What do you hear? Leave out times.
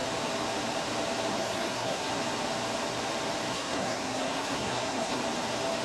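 Steady whirring noise of a fan running, with a few faint held tones and no change in level.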